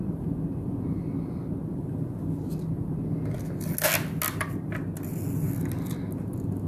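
Adhesive tape being pulled off the roll and torn, in a few short crackly rips about three and a half to four and a half seconds in and once more near the end, as strips are laid around a phone's glued back cover. A steady low background rumble runs throughout.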